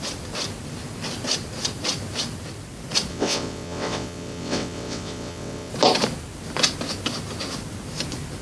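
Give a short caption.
A cat shifting about and settling on a fabric chair cushion: soft, irregular clicks and scratches.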